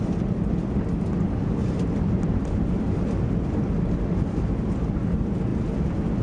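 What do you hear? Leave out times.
Steady cabin noise inside an Airbus A320 rolling out on the runway after touchdown: engine and airflow rumble with a constant low hum, and a few faint clicks.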